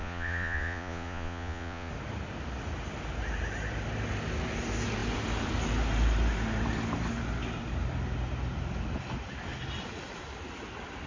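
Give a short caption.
City street traffic.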